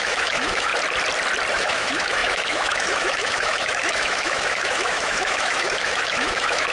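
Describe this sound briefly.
Aquarium bubbling: a steady stream of small bubbles rising through water, many tiny pops over an even watery hiss.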